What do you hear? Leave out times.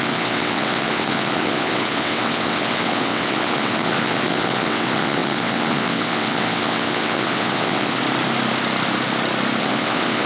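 Piper PA-28-140's four-cylinder Lycoming O-320 engine idling steadily with the propeller turning.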